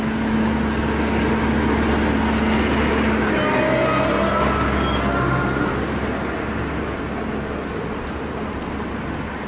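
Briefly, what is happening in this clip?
Road traffic on a city bridge.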